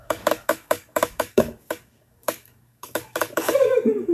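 A young girl laughing in short, choppy bursts, ending in a longer laugh that falls in pitch.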